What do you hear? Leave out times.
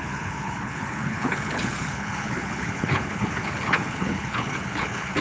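Hyundai crawler excavator's diesel engine and hydraulics working as it digs and loads soil.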